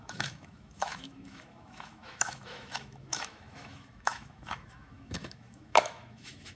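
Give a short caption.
Metal spoon clinking and scraping against a stainless steel bowl as sugared, mashed fruit pulp is stirred: irregular knocks.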